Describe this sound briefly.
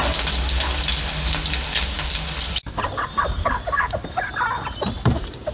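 Meat pancakes sizzling and crackling in a pan of hot oil.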